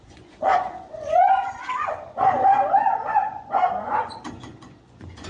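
A dog barking: a run of about four calls, some of them drawn out and rising in pitch.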